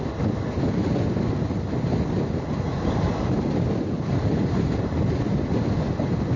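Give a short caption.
Steady rush of wind buffeting the microphone over the running noise of a moving passenger train, heard from an open coach door.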